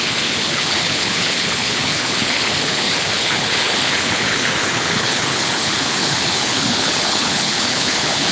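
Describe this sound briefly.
Small waterfall pouring in several streams over boulders into a rocky pool: a steady rush of falling and splashing water.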